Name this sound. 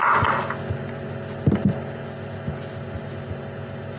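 applause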